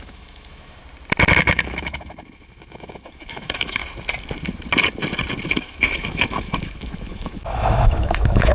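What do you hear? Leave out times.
Water noise heard through an underwater camera housing.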